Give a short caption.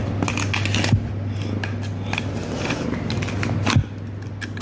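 A kitten batting, clawing and rolling at a red ribbon on a mat: irregular light scratches, rustles and clicks over a steady low hum.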